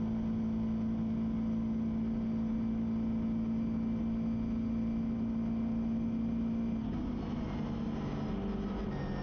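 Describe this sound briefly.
CFMoto CForce 450S ATV's single-cylinder engine running at a steady cruising speed under the rider.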